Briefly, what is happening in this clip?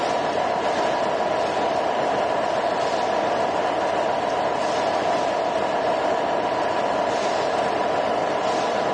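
Steady, loud factory machinery noise: electric motors running with a constant whine over a mechanical clatter, from concrete pole production machinery such as the concrete feeding hopper.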